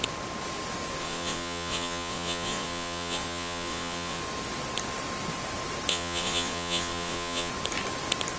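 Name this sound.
computer mouse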